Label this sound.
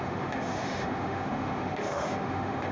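stylus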